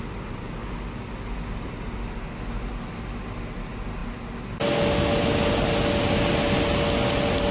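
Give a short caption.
Hydraulic shearing machine's motor and hydraulic pump running.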